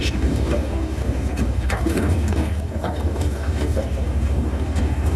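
Vehicle engine running steadily under way, with scattered knocks and rattles.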